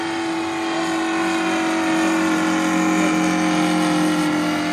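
Radio-controlled Stearman biplane's engine and propeller droning steadily in flight as it passes overhead, growing louder to a peak about halfway through and then easing off, its pitch dropping slightly as it goes by.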